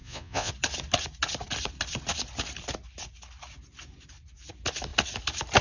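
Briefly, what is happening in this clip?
Tarot cards being shuffled and handled.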